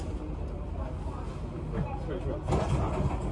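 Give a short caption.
Metro train cabin rumbling low as the train slows to a stop at a station.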